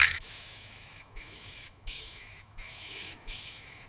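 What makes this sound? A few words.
spray paint can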